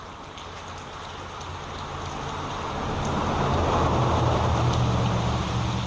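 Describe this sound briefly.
A vehicle crossing the road bridge overhead.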